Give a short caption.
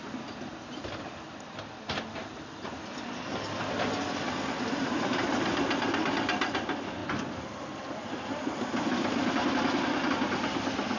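Caterpillar 963K track loader working.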